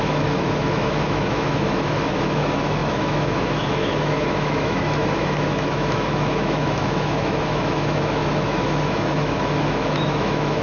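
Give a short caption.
Steady mechanical hum with a thin steady tone above it, like a running appliance motor or compressor.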